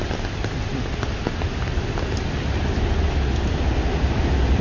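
Steady rain falling on wet pavement and a flooded road, with scattered faint drop ticks. A low rumble grows stronger in the second half.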